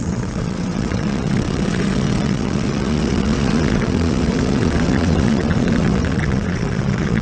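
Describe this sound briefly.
Briggs & Stratton LO206 single-cylinder four-stroke kart engines racing. They are first heard faintly from trackside as the pack passes.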